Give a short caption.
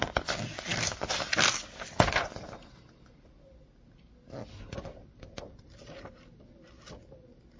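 Paper rustling and handling of a glossy instruction booklet.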